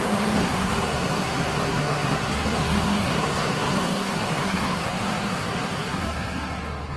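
2014 Caterpillar 972M wheel loader's six-cylinder diesel engine running steadily as the loader drives and turns, growing a little fainter as it moves away. The sound cuts off abruptly near the end.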